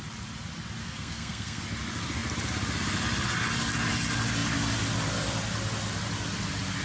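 A motor vehicle's engine hum, steady and low, growing louder toward the middle and easing off near the end.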